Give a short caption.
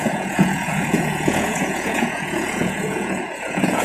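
JCB 4DX backhoe loader's diesel engine running as its front bucket pushes through and crushes a pile of full beer cans, with many short crunching and clattering clicks from the metal cans.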